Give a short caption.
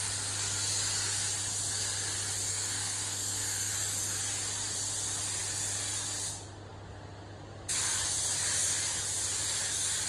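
Compressed-air gravity-feed paint spray gun spraying paint onto a car bumper: a loud steady hiss in two long passes.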